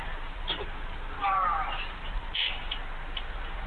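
A brief, faint fragment of a person's voice about a second in, with a few isolated small clicks over a steady low hum.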